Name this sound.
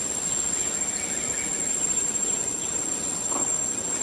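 insects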